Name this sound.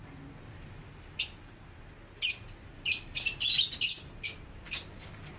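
bird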